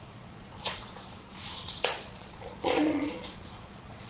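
Slime being squeezed and stretched by hand, giving a few short, faint squelches and pops.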